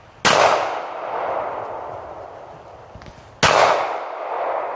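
Two pistol shots about three seconds apart. Each is a sharp crack followed by a long decaying echo off the surrounding woods.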